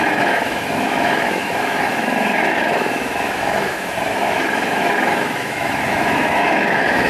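Passenger train coaches rolling past at speed close by: a steady rumble and clatter of steel wheels on the rails, swelling to its loudest near the end.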